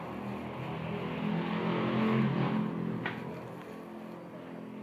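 A motor vehicle's engine passing by, swelling to its loudest about halfway and then fading, with a single sharp click just after the peak.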